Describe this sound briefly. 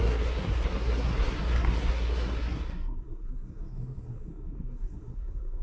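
Amtrak passenger train's locomotive horn sounding a held chord over the loud rush of the moving train.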